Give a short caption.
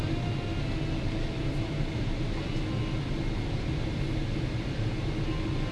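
Steady low rumble inside the cabin of a Boeing 777-300ER taxiing, its GE90 engines at idle, with a faint whine that comes and goes.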